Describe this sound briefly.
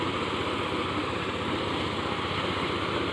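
Engine-driven corn sheller running steadily under load, its drum stripping kernels from the cobs as the kernels stream out of the chute.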